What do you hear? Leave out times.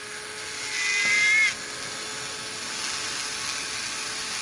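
Small handheld electric mini drill running with a steady whine while its thin bit cuts diagonal tread grooves into a model tyre.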